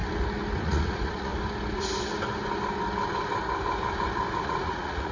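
Fire truck's diesel engine running as the rig creeps forward, with a short burst of air hissing about one and a half seconds in.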